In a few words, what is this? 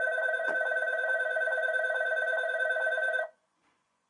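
bell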